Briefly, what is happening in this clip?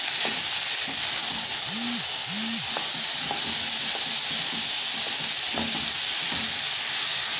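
Diced mixed vegetables sizzling steadily in a hot stainless steel pan, while a wooden spatula stirs them with short scrapes and knocks against the pan.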